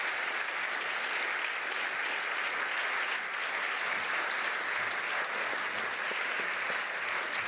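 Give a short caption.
A large audience in an auditorium applauding steadily.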